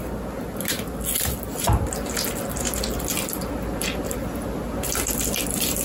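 Ripe avocados being mashed with a potato masher in a ceramic bowl: faint wet squishing with scattered small clicks and one louder knock about one and a half seconds in. The sound cuts off suddenly shortly before the end.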